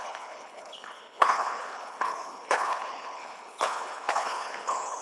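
Badminton rackets striking a shuttlecock in a rally: about seven sharp, irregularly spaced smacks, each echoing off the hall.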